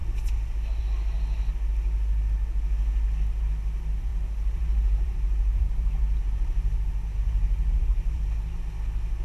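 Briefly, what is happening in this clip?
Sportfishing boat's engine running steadily under way, a low even drone.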